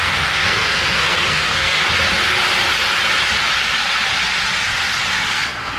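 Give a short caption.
HO scale model freight train rolling close by on sectional track: a steady rushing hiss of metal wheels on the rails.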